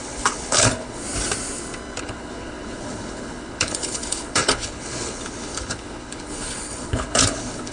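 Light clicks and clacks of a small circuit board and its parts being handled, turned over and set down on a workbench, in three short clusters about half a second in, around three and a half to four and a half seconds in and near the end.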